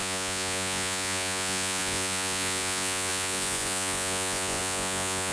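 Steady rush of flowing water: an even hiss that neither rises nor falls.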